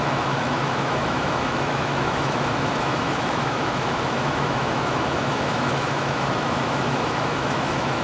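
Loud, steady, even background hiss with a faint low hum underneath, unchanging throughout, typical of machinery or ventilation noise in the room.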